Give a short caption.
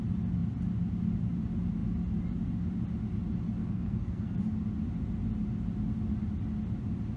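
Steady low hum inside a Boeing 777 airliner's cabin while it stands still before taxiing, with a constant drone and no change in pitch or level.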